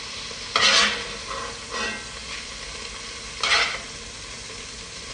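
Beef pieces searing in oil and butter in an enameled cast-iron pot: a steady sizzle, with two louder sputtering bursts, about a second in and again just before four seconds, as the browned meat is moved with tongs.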